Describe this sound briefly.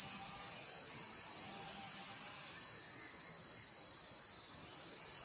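Insects trilling in a steady high-pitched drone.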